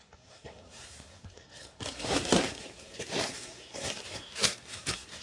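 Woven plastic weed fabric rustling and crinkling as it is pulled and smoothed over the soil by hand. It starts about one and a half seconds in and goes on in irregular crackly swishes.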